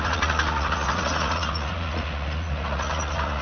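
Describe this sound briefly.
Heavy diesel earthmoving machinery, a bulldozer and dump trucks, running steadily under load.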